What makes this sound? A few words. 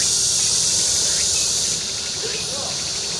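cicada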